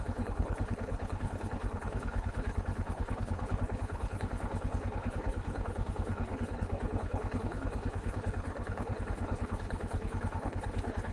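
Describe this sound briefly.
Yamaha XT 660Z Ténéré's single-cylinder engine running steadily at an even, unchanging beat.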